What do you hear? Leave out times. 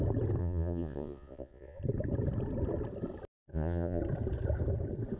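Scuba diver's breathing underwater.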